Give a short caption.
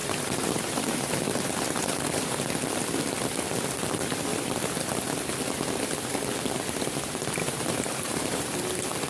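Heavy rain falling steadily on leaves, ground and open lake water: a dense, even hiss of rain with many sharp individual drop ticks.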